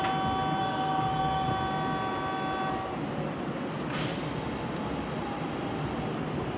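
A train horn sounds a steady chord for about three and a half seconds, starting just after the start, over the rumble of trains at the platform. After it a Kintetsu 1031-series electric train runs in to stop, with a faint whine slowly falling in pitch as it brakes.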